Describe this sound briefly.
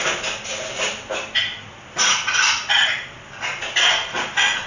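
Dishes and cutlery clattering and clinking as they are washed by hand, in irregular bursts.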